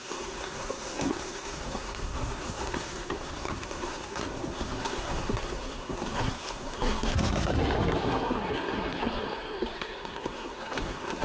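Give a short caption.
Mountain bike rolling along a forest singletrack over dry fallen leaves: a steady rush of tyre noise with frequent small crackles and knocks.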